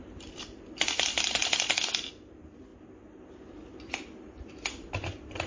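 Two plastic Kamen Rider Build Full Bottle toys shaken, giving a quick rattle about a second long, then four sharp plastic clicks as they are pushed into the slots of the DX Build Driver.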